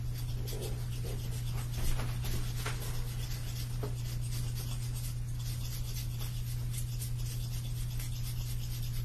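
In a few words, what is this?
rubbing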